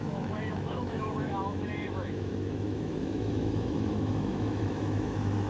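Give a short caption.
Several racing go-kart engines running at speed together as the karts lap a dirt oval: a steady drone.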